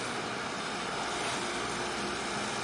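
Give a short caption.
Steady drone of a ship's diesel engine, a constant hum over continuous harbour noise.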